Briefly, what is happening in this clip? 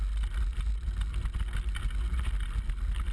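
Wind buffeting a mountain-bike camera's microphone, with the rumble of knobbly tyres rolling over a gravel forest track, steady throughout.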